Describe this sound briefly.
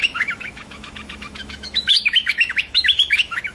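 Songbird of the kind Thai keepers call nok dok taeng, singing in repeated bursts of fast, bright chirping notes with short pauses between them, from the decoy in its cage or a wild bird answering it.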